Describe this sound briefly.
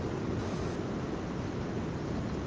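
Waterfall water rushing over the rocks at the falls' lip in a steady, unbroken rush.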